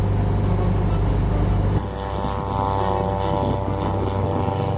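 Powered glider's propeller engine droning steadily; about one and a half seconds in it dips slightly in level and takes on a smoother, higher-pitched hum.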